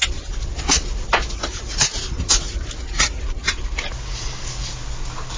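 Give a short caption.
Irregular sharp clicks and knocks of gloved hands and a plastic pry tool working on a Lenovo IdeaPad S740 laptop's bottom cover, over a steady low rumble.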